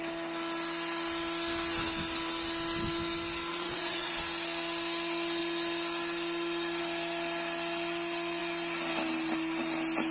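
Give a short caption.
Homemade grass cutter driven by an electric angle grinder, running with a steady high whine as it is pushed through dry grass.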